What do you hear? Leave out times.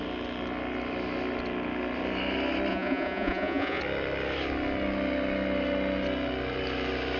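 Paramotor engine running, its pitch rising and falling with the throttle.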